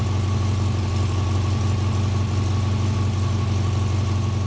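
Power unit of a homemade hydraulic wood splitter running steadily: a constant low hum with a faint high steady whine, as the control valve works the ram.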